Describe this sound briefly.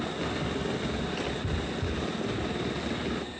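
Robot vacuum cleaners running on a hardwood floor: a steady whir of motors and brushes with a faint high hum.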